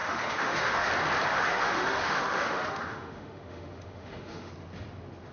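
Audience applauding, loud for about three seconds and then dying away.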